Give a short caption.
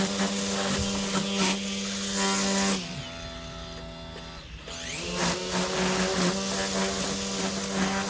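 Battery-powered Makita string trimmer running at a steady speed, its line crackling as it cuts through grass.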